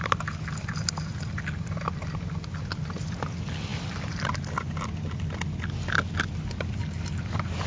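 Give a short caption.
Puppies eating dry kibble: irregular, scattered crunches and chewing, eating noisily. A steady low hum runs underneath.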